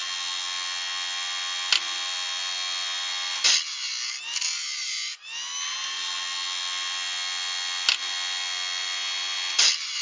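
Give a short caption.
Grinder motor of a homemade cam-driven band saw blade sharpener, running steadily while it sharpens a Wood-Mizer silver tip bandsaw blade.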